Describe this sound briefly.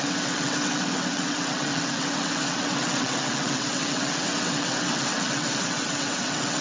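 Royal Navy Sea King rescue helicopter running on the ground: a steady turbine engine noise, held for an engine test after a repair to its No. 2 engine.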